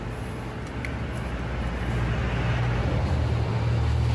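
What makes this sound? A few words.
traffic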